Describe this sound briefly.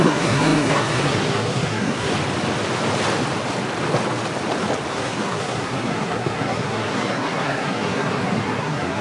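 Small ocean waves washing in over a rocky shore, foaming and draining around the rocks in a continuous rushing wash.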